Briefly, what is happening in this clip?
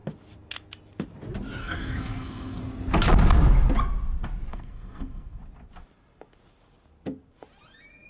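Footsteps on a hard floor.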